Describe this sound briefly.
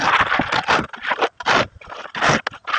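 Gritty scraping of wet concrete being tipped from a metal pan and worked over with a wooden hand float, in a run of short, rough strokes.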